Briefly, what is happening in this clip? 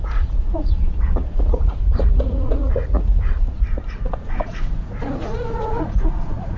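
Farmyard ducks quacking and chickens clucking in short scattered calls.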